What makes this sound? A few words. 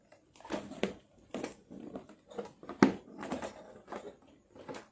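packaging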